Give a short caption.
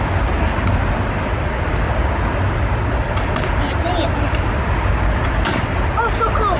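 Kick scooter clacking and knocking on a concrete patio as it is hopped and its handlebars spun: about ten separate sharp knocks spread out over the stretch, over a steady low rumble.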